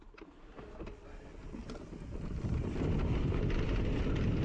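Wind buffeting the microphone, a rushing rumble that builds and turns loud about three seconds in.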